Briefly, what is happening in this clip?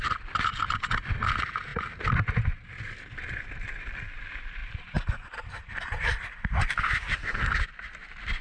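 Norco mountain bike descending a rough trail of snow, ice and mud: tyres rolling with a steady rushing noise while the chain and frame rattle and knock over bumps.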